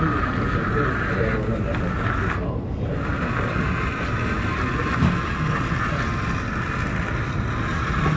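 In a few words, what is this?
robot car motor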